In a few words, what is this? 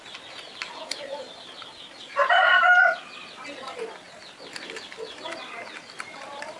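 chicken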